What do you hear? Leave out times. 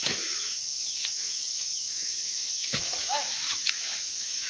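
Steady high buzz of insects.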